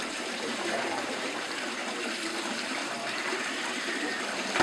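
Tap water running into a concrete washtub while wet clothes are handled and scrubbed by hand. A single sharp knock comes near the end.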